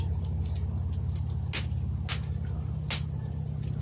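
Wood fire crackling on a bed of coals, with three sharp pops: one about one and a half seconds in, another just over two seconds in, and one about three seconds in, over a low steady hum.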